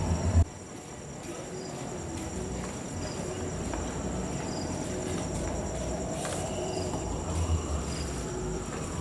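Crickets chirping steadily, in high, finely pulsing trills, with shorter chirps repeating every second or so. A low rumble underneath cuts off abruptly about half a second in.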